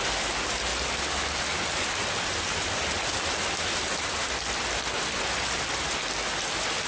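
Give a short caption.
Steady, even hiss with faint scattered ticks, unchanging throughout.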